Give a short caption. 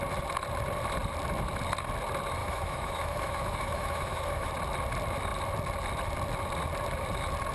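Wind rumbling on a handlebar-mounted camera as a bicycle rolls along a paved road, with a steady tyre and drivetrain whir.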